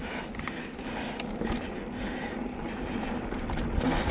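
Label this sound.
wind noise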